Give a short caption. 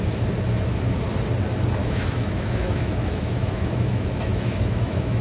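Steady mechanical hum with an even hiss behind it.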